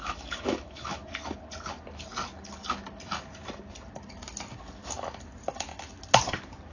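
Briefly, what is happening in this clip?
Close-miked crackling and crunching of ice from a balloon-frozen ice ball: a string of sharp, irregular cracks.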